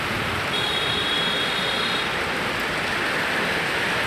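Heavy rain falling steadily on a flooded street: a continuous, even hiss. A brief thin high-pitched tone sounds faintly about a second in.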